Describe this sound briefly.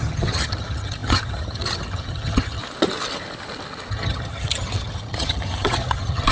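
Chicken curry cooking in an iron kadai over an open wood fire: scattered sharp crackles and ticks from the fire and the pan, with a steel ladle stirring. There are two clusters of dull low thumps.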